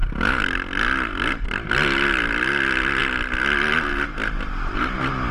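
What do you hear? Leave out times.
Motocross dirt bike engine, recorded onboard, revving hard and falling away over and over as the throttle is opened and shut through the lap.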